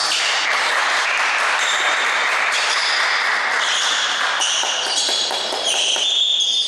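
Indoor basketball gym ambience: a steady noisy hiss with scattered short knocks from play on the court.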